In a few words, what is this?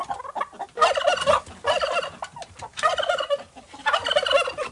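turkey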